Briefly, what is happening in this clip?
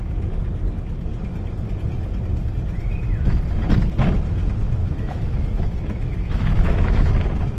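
Steady low rumble of wind on the microphone and bicycle tyres rolling along a path, with occasional short knocks and rattles from the bike.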